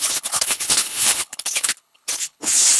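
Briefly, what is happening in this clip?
Rubbing and scrubbing as a rubber-gloved hand cleans kitchen wall tiles, in irregular strokes with small ticks; after a short gap, a steady scratchy rubbing as the countertop is wiped down.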